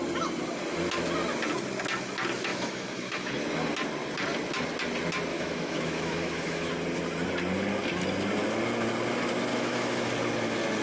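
JCB backhoe loader's diesel engine running, with a quick run of sharp knocks in the first half and the engine revving up for a few seconds near the end before dropping back.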